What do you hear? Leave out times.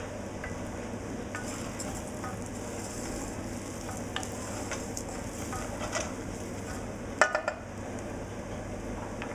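Carnaroli rice toasting dry in an aluminium saucepan over a gas flame while being stirred: a steady low sizzle with scattered knocks and scrapes of the spoon against the pot.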